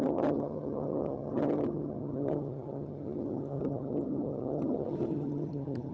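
Wind buffeting an action camera's microphone: a loud, uneven rumbling noise, with scattered light clicks over it.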